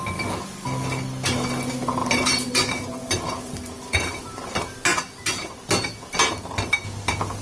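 Chestnuts being stirred with a metal utensil in a stainless steel pan while they roast: the nuts clatter and knock against each other and the metal in quick, irregular strokes, with scraping along the pan's bottom.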